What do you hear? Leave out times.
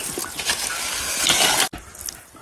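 A hand mixing sliced vegetables into wet gram-flour pakora batter in a steel tray: irregular wet squishing and rustling.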